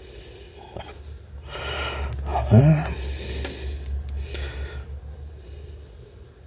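A man breathing softly, several quiet exhalations through the nose, with a short hum rising in pitch about two and a half seconds in.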